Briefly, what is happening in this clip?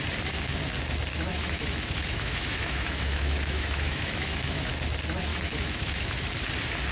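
Chicken sizzling on a flat-top griddle.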